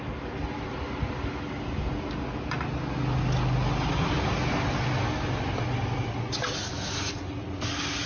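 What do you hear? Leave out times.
Abrasive rasping on the steel of a knife blank being shaped.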